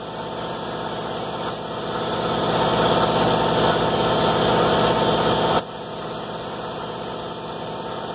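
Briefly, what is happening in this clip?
Air compressor running steadily, with four louder spells of spray-gun air hissing over it as the door jambs are painted.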